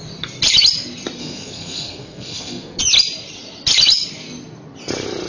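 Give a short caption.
Fischer's lovebird calling.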